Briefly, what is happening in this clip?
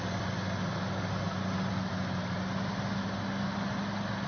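John Deere 670CH motor grader's diesel engine running as the machine grades dirt.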